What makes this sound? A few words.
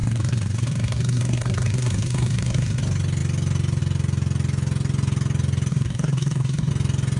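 boat engine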